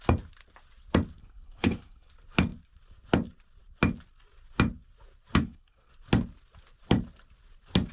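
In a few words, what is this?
pickaxe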